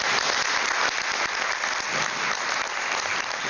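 Hand-clapping applause from a small audience: a steady patter of many claps.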